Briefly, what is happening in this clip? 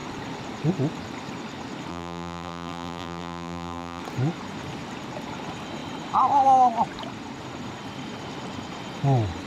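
Frogs calling at night: about ten short calls at irregular intervals.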